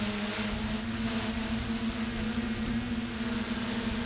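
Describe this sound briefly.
FPV drone's electric motors and propellers humming steadily, heard from the onboard camera with wind on the microphone.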